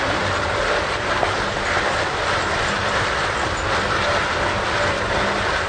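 Car tyre dragged along the ground behind a Belgian draft horse, a steady, unbroken scraping.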